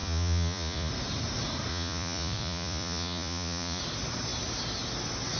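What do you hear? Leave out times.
Cicadas buzzing in a steady high-pitched chorus that swells and dips a little, over a low traffic rumble.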